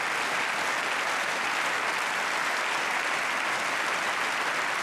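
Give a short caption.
Sustained applause from a large assembly of members of parliament clapping.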